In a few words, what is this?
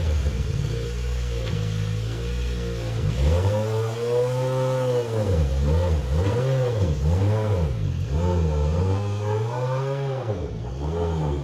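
rally car engine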